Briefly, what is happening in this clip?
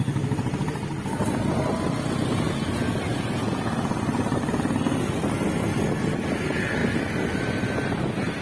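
Motorcycle engine running with wind rush and the noise of surrounding city traffic while riding, its pitch drifting up and down with speed.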